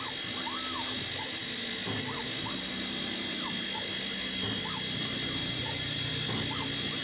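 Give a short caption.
CNC milling machine spot-drilling an aluminium plate: the spindle runs with a steady high whine while the axes move between hole positions.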